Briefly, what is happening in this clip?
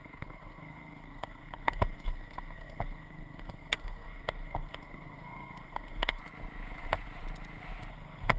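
Dirt bike engine running at steady low revs while the bike rolls over rutted ground.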